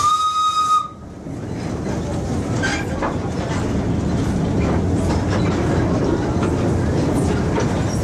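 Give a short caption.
Wood-fired steam locomotive running with a steady rumble and rattle from the train.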